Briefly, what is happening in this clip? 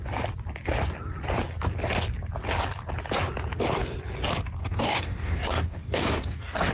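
Footsteps crunching on a dry, gravelly dirt trail at a steady walking pace.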